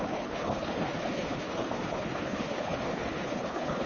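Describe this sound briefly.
Shallow rapids on the Cuyahoga River rushing steadily over rocks.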